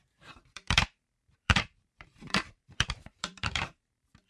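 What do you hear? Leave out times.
Two wooden sticks struck against each other.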